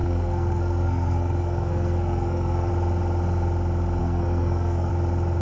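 Single-engine light aircraft's piston engine and propeller droning steadily, heard from inside the cockpit.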